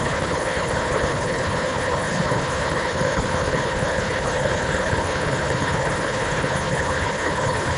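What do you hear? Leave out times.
Quincy QRD-15 15 hp dual-motor, belt-driven reciprocating air compressor running steadily, with an even low pulsing chug from the pumps.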